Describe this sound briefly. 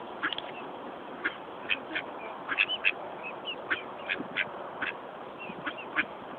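Mallard ducks and ducklings calling while they feed.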